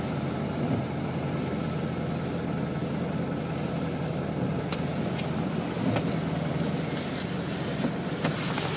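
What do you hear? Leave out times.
Tour bus engine running steadily, a low hum heard from inside the cabin.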